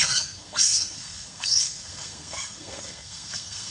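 Young macaque giving three short, high-pitched calls in the first two seconds, each rising and then falling in pitch, followed by a few fainter calls.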